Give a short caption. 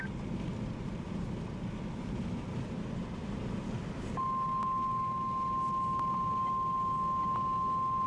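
NOAA Weather Radio alert going off inside a moving car.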